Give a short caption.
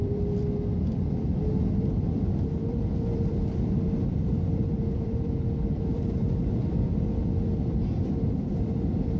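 Cabin noise of an Airbus A320 with sharklets on approach, heard from a window seat over the wing: a loud, steady rush of airflow and engine.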